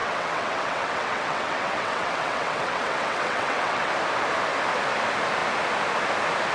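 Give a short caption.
Steady roar of the Rhine Falls, a large waterfall's white water rushing without break.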